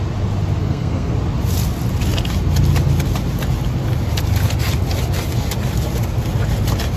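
A wash mitt with little fingers scrubbing a wet, cleaner-coated polished wheel: a rough rubbing and scraping that starts about one and a half seconds in, over a steady low rumble.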